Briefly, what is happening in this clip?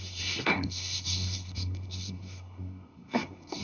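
A sheet of paper with a crayon drawing being handled and slid on a tabletop: short papery scrapes and rustles.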